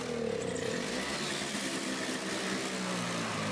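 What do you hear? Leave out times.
Toro CCR 2450 snowblower's two-stroke engine running and surging.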